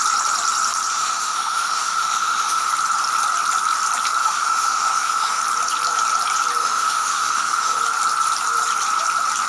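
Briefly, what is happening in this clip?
A small tiered garden fountain, its water splashing and trickling steadily from the upper bowl into the lower basin.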